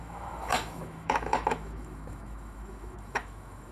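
Sharp metallic clicks of a hand spanner working the nuts that hold a classic Vespa's spare wheel to the frame as they are tightened: one click, then a quick run of three or four, then one more near the end.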